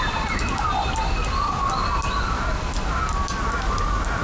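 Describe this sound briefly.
Several birds chirping and warbling together in a busy, overlapping chorus.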